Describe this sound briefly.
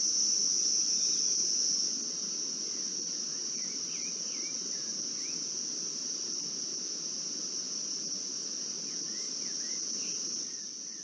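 Steady, high-pitched insect chorus.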